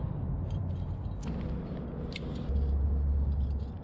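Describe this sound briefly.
Wind rumbling on a helmet-mounted camera's microphone.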